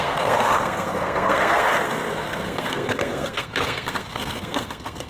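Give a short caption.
Skateboard rolling over skatepark concrete with a steady rough wheel rumble, broken by several sharp clacks of the board popping and landing during a trick attempt.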